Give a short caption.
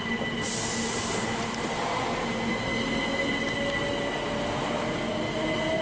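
Passenger multiple-unit train pulling out of the platform, its motor whine rising steadily in pitch as it accelerates.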